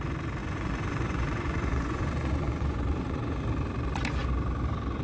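Steady hum and whine of a small electric motor, with a quick double click about four seconds in.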